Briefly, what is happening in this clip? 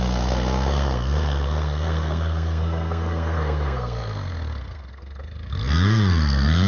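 Off-road buggy's engine idling quietly.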